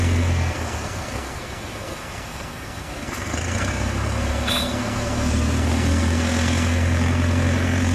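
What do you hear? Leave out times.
The engine of a small wooden river boat running steadily with a low drone.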